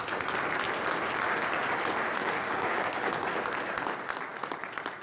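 Audience applauding, dense clapping that thins out near the end.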